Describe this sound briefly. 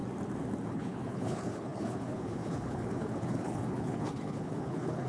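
Steady low rumble of vehicle engines running in the background.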